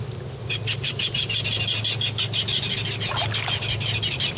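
Clapper rail (marsh hen) calling from the salt marsh: a long run of harsh, clacking notes, about six a second, starting about a second in.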